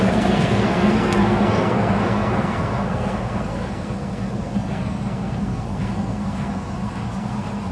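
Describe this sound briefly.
Horse cantering on a sand arena.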